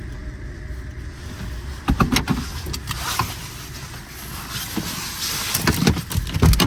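A car's low steady rumble, with sharp knocks and clunks about two seconds in and a louder cluster of them near the end.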